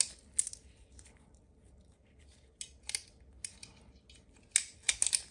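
Sharp metallic clicks and taps from a pistol magazine and cartridges being handled. They come in small clusters, the loudest run of clicks about four and a half seconds in.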